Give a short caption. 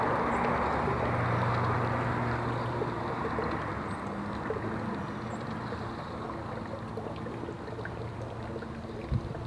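Outdoor background noise.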